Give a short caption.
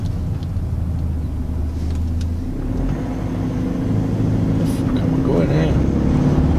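Cabin noise of a Mercedes-Benz car being driven.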